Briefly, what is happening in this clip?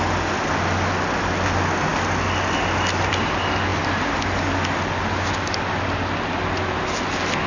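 Steady city road traffic.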